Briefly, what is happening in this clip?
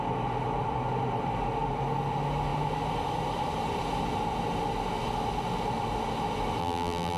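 T-45 Goshawk jet trainer in flight, its single Adour turbofan and the airflow making a loud, steady noise.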